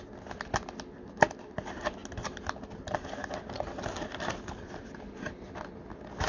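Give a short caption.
Hands opening a cardboard trading-card hobby box packed with foil-wrapped card packs: scattered clicks and taps and rustling of cardboard and foil.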